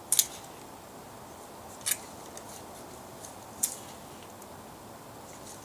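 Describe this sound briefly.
Sharp metallic clicks and taps of hand tools against the valve rocker arms and adjusting screws of an IH 354 tractor's four-cylinder engine, which is not running, while the valve clearances are being checked.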